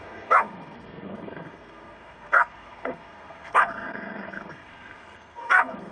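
Pomeranian barking: four sharp single barks about two seconds apart, with a softer one between the second and third.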